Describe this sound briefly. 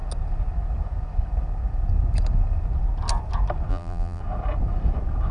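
Strong wind buffeting the camera's microphone.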